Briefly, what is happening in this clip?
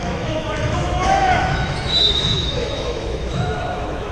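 Basketball game in a large gym: a basketball bouncing on the hardwood court, with players and spectators talking and calling out indistinctly, all echoing in the hall.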